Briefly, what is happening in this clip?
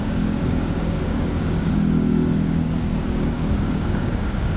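Kayak paddling on calm water: scattered splashes and drips from the paddle over a steady background rush.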